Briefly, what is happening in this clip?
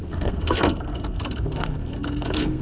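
Clicks, knocks and rustles of hands handling a small sheepshead and working a hook out of its mouth, over a steady low rumble of the boat on the water.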